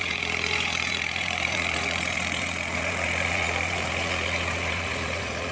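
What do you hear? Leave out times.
Tractor engine running steadily as it sows a field, a constant low drone with a broad rushing noise above it.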